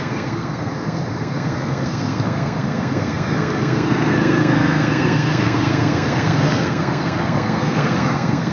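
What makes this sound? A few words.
traffic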